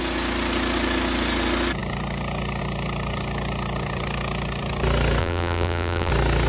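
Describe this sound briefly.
Woodmizer LT15 Start portable band sawmill running steadily, its band blade sawing through a Douglas fir log. The sound shifts abruptly several times.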